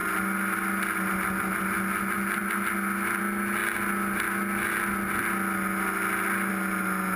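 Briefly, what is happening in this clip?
A tricopter's electric motors and propellers running steadily, heard through the onboard camera's microphone. It is a loud, constant buzz: a low hum with a higher whine above it, wavering slightly in pitch as the motors adjust.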